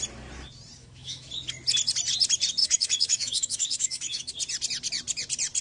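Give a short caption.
A caged sogon sunbird singing.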